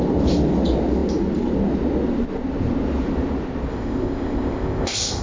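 Water running from a shower mixer tap, a steady rushing that starts abruptly. A brief higher hiss about four and a half seconds in.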